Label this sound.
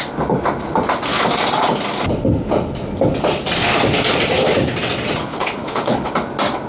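beer pouring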